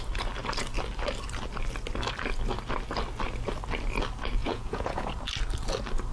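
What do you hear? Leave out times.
Close-miked eating of sea snails in spicy sauce: biting and chewing with wet, crackly crunches and clicks, going on without pause.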